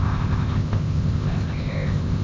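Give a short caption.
Turbocharged engine of a Nissan 240SX drift car idling steadily.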